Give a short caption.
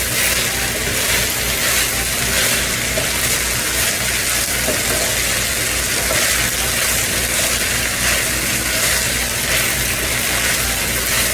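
Chicken fried rice sizzling steadily in an electric skillet while a wooden spatula stirs and tosses it, with irregular soft scrapes of the spatula against the pan.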